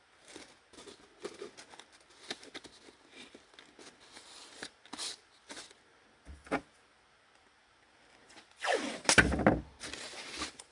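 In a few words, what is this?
masking tape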